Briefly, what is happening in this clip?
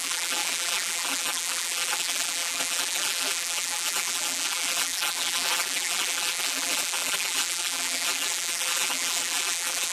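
Steady, loud rushing hiss of a rebar straightening and cutting machine running, with a faint steady hum underneath.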